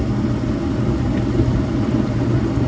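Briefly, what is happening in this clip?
Keurig single-cup coffee maker brewing, with a steady low hum and liquid sounds.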